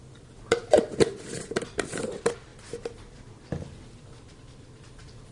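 A quick series of sharp clicks and clatter from a honey jar and measuring spoon being handled on a kitchen counter, followed by one duller knock.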